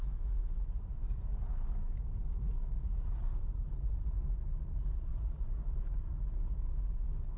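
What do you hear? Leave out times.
Steady low rumble of a car on the move, heard from inside, with a few faint brief swells of higher noise over it.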